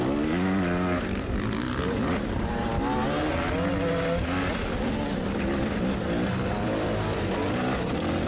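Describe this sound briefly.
Dirt bike engine revving up and down as it is ridden hard along a gravel trail, heard from a camera on the rider's helmet.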